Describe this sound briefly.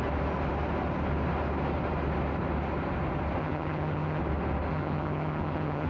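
Jet airliner cabin noise in cruise: a steady low engine drone under a rush of air.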